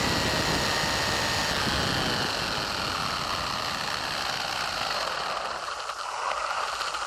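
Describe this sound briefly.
WLtoys 144001 RC buggy's electric motor and gears whining, picked up by the onboard camera with tyre and wind noise beneath.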